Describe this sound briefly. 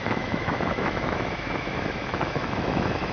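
Riding sound picked up by a dash cam mounted on a Triumph Tiger 900 GT adventure motorcycle on the move: steady wind and road noise with a continual light rattle, and a faint whine that slowly rises in pitch.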